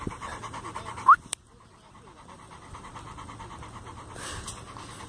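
Blue-nose pit bull panting rapidly with its tongue out. About a second in, the panting is broken by one short, loud, high squeak. After that the panting carries on more faintly.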